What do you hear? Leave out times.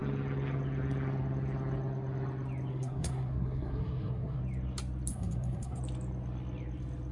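A steady low motor drone whose tones drift slowly in pitch, with several sharp clicks over it, typical of Amazon parrots cracking pistachio shells in their beaks.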